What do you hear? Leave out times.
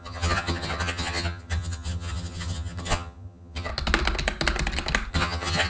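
Rapid typing on a computer keyboard: fast runs of keystroke clicks.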